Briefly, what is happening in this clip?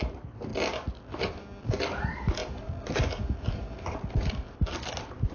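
Mezzaluna rocking knife chopping slowly through hard, freshly harvested marshmallow roots on a wooden cutting board.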